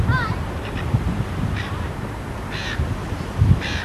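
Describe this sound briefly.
Birds calling outdoors.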